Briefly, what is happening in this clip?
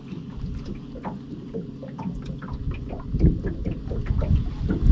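Wind buffeting the microphone over a steady low hum.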